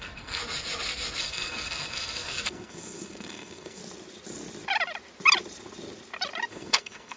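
Hand-sanding a painted cabinet door with a small abrasive pad: quick back-and-forth rubbing strokes that scuff the old finish so the primer will stick. In the second half the strokes come as short, high squeaks.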